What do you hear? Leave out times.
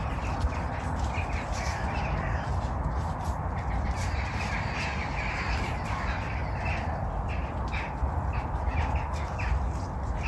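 Welsh Section D mares moving about a muddy grass paddock, their hooves thudding on soft ground, while crows caw. A steady low rumble runs underneath.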